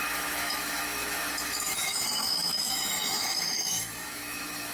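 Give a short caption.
Bench grinder starting up and running steadily.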